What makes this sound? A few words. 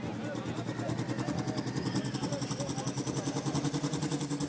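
tractor engine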